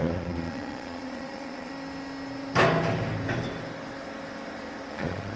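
GROWI X Power hydraulic log splitter running between splits, a steady mechanical hum with a held tone. A loud knock about two and a half seconds in, and a short stretch of clattering near the end as the machine cycles.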